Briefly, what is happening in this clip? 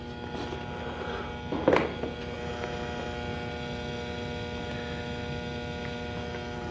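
Steady electrical hum, a buzz made of several evenly spaced tones.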